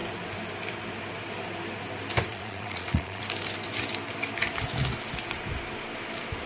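Hard plastic collapsible storage rack being handled, giving scattered clicks and knocks of its plastic shelves, the sharpest about two and a half and three seconds in, over a steady low hum.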